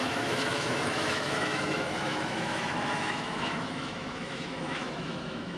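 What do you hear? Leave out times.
Helicopter flying low overhead.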